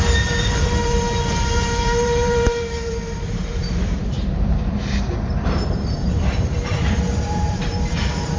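Slow freight train of covered hopper cars rolling past with a steady low rumble. Over it sits a steady high-pitched tone that fades out midway and returns near the end, and there is a single sharp knock about two and a half seconds in.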